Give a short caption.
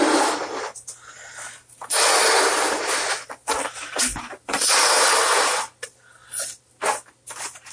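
A heart-shaped balloon being blown up by mouth.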